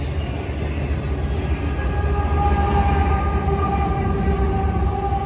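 CSX freight train of coal hopper cars rolling past close by: a heavy, steady rumble of wheels on rail. The sound grows louder about two seconds in as a mid-train diesel locomotive passes, and a steady high whine rides over the rumble in the second half.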